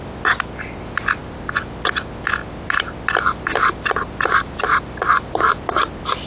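A plastic spoon scraping tuna out of a metal tin into a plastic jar: a run of short scrapes and clicks, about two a second, starting about half a second in.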